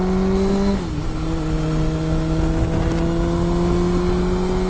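2005 Suzuki GSX-R600's inline-four engine accelerating hard up a highway on-ramp: the engine note climbs steadily, drops with an upshift about a second in, then climbs again in the next gear.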